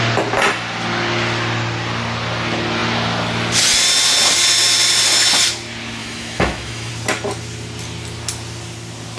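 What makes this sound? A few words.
drill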